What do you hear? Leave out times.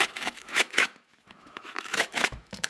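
Flat cardboard mailer being cut and pulled open by hand: irregular scrapes, crackles and tearing of cardboard.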